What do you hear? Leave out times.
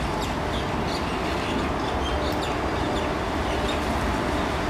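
Birds chirping in short, scattered calls over a steady low rumble.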